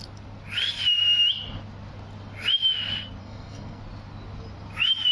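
Alexandrine parakeet giving three loud whistled calls, each sliding quickly up into a short held note, a couple of seconds apart.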